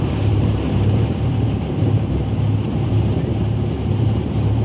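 Passenger speedboat underway at speed: the engine's low hum swelling and fading about once a second under the rush of the wake and wind buffeting the microphone.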